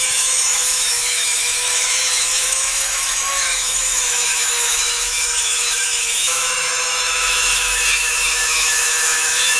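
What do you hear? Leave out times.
Handheld angle grinder grinding welds flat on steel angle iron: a steady whine with a hiss of the disc on metal, its pitch wavering slightly.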